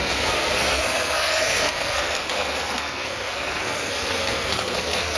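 LEGO trains running on plastic track: a steady whir of small electric train motors and wheels clattering over the track, with a low rumble underneath and a few faint clicks.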